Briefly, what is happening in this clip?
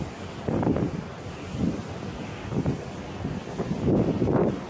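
Wind buffeting a phone's microphone in irregular gusts.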